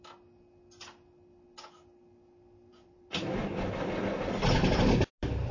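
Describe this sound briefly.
Mack semi truck's diesel engine being started. A few sharp clicks come first.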